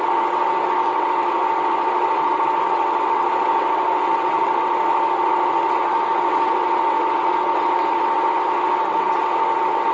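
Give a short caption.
Home-movie film projector running: a steady mechanical whir from its motor and film mechanism, with a constant hum-like tone, unchanging throughout.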